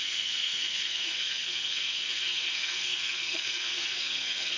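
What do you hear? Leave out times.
Homemade band sawmill, a bandsaw blade driven by a 2-horsepower DC motor, running steadily through wood: a loud, even, rushing hiss that holds without a break.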